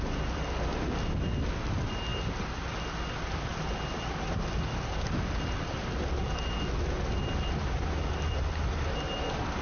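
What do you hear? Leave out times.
Heavy rain pattering on a truck cab and a camera mounted outside it, over the low rumble of the diesel truck reversing.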